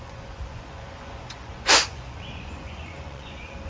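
A single short, sharp puff of breath blown through a small pressure-washer nozzle tip about two seconds in, checking that the orifice just cleared of debris with a needle is open. A steady low background rumble and a few faint bird chirps lie underneath.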